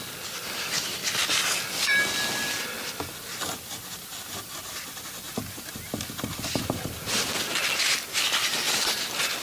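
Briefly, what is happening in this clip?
Steel palette knife scraping and dabbing paint across a canvas on an easel, with scattered scratchy strokes and sharp clicks.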